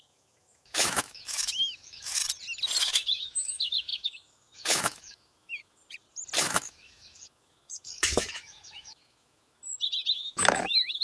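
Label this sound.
birds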